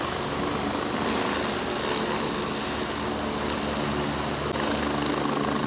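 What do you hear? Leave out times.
Helicopter running on its pad during engine warm-up, rotor turning, a steady drone mixed with nearby idling road traffic.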